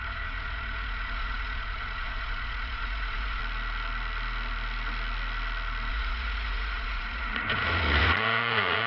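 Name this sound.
car engine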